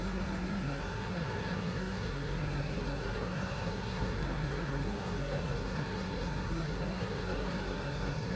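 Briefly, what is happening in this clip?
A small engine on a fishing boat running steadily at one even speed, a constant hum with no change in pitch or level.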